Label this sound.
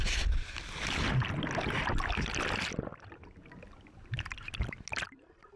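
water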